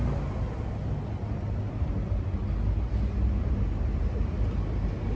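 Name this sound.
road traffic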